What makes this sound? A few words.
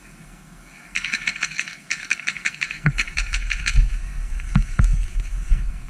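paintball marker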